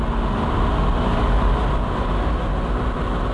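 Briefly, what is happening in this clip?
Honda SSM prototype roadster's engine pulling hard at high revs, its note climbing slowly.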